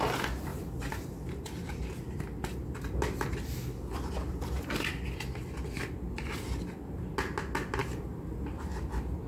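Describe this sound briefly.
Small plastic toy kitchen pieces (pots, lids and toy stove tops) being handled and set down, giving scattered light plastic clicks and taps.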